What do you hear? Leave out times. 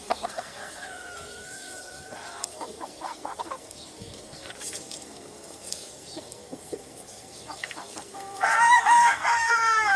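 Free-range chicken flock: hens clucking and giving drawn-out calls.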